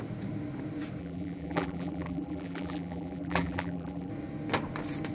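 Steady hum of a suction fan drawing air through a buried ventilation pipe, with irregular clicks and rustles from a sheet of paper fluttering against the pipe's mouth as it is sucked in.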